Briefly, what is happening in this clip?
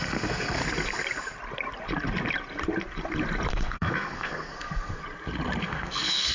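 Scuba diver's regulator heard underwater.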